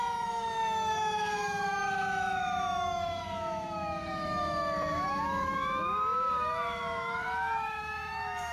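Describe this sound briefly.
Several fire truck sirens sounding together.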